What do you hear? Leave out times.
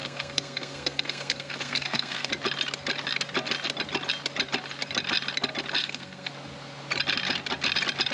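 Metal parts of a 10R80 automatic transmission's gear train clinking and knocking as they are worked by hand into the case.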